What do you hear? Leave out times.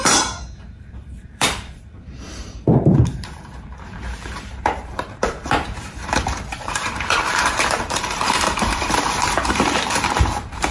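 A few sharp clinks of a spoon and bottle against a stainless steel bowl and the table.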